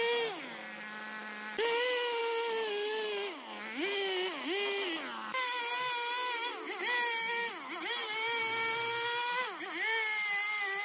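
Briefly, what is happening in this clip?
Handheld power cutting tool running and cutting into wood. Its motor pitch keeps dipping and rising with the load, with several deeper dips where the tool bogs down in the cut.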